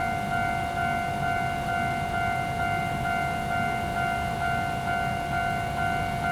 Jianguo E. Rd., Taoyuan Dist. - train runs through
Next to the railroad track, Traffic sound, The train runs through, Zoom H2n Spatial
Guishan District, Taoyuan City, Taiwan, July 2017